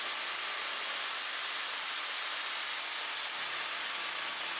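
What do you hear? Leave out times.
Power drill's electric motor running steadily at speed, driving an end mill through an ER20 collet chuck toolpost fixture as it mills 316 stainless steel on a lathe.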